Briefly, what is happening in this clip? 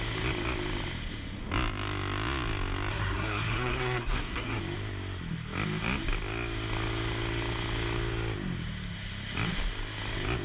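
Sport quad (ATV) engine under hard riding. Its pitch climbs and falls back over and over as the throttle is opened and closed.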